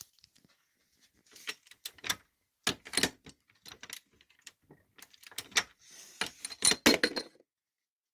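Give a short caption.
Irregular metallic clicks, clinks and rattles of brass .30-06 rifle cartridges and reloading-press parts being handled, with a few duller knocks.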